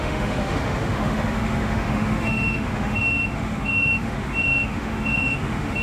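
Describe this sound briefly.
Heavy dump truck engine running.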